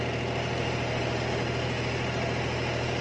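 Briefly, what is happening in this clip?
John Deere 5105 tractor's three-cylinder diesel engine running steadily at about 1,600 rpm, loaded by a rotavator on the PTO. It holds its revs with only a small drop, about 60–70 rpm.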